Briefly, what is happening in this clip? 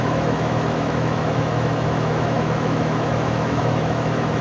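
Steady low hum with faint hiss, the background noise of a recording room, with no distinct events.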